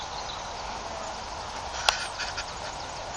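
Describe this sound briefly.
Outdoor ambience of a steady hiss with a few faint bird chirps.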